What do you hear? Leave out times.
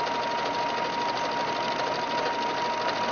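Electric household sewing machine running steadily through an automatic buttonhole stitch with its buttonhole foot.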